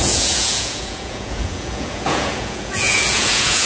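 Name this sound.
air gun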